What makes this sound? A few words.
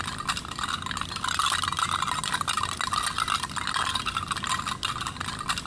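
tin cans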